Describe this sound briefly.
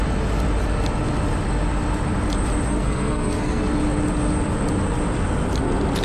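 Steady road and wind noise of a moving electric scooter, picked up by a camera strapped to the rider's chest.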